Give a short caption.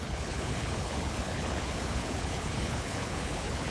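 Steady rushing of a waterfall running high with post-blizzard snowmelt runoff below Waterport Dam, a dense even wash of water noise.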